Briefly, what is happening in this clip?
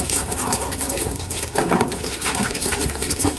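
A brush scrubbing a fan guard in a basin of soapy water: sloshing and splashing with the scratch of bristles and sharp knocks of the guard against the basin.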